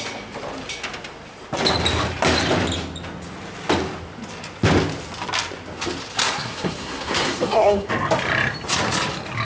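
Pigs in a metal livestock trailer, with loud sudden bursts of animal noise about one and a half, three and a half and four and a half seconds in.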